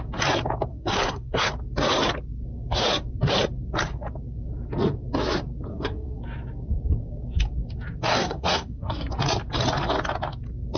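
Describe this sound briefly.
Jigsaw puzzle pieces being handled on a table: irregular short clicks and scrapes as pieces are picked up, slid and set down.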